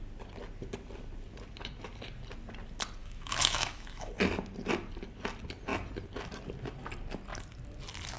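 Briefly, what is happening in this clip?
Close-miked biting and chewing of a KFC Hot & Crispy fried chicken drumstick, the crisp breaded coating crackling and crunching between the teeth.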